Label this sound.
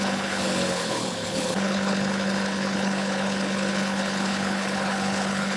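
bench grinder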